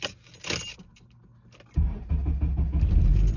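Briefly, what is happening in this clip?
Car keys jangling.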